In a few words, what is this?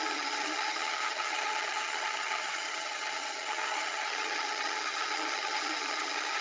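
metal lathe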